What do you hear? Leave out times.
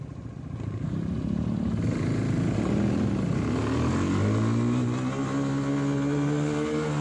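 Quad bike (ATV) engines running and revving over loose sand. The engine note swells and falls as the throttle is worked.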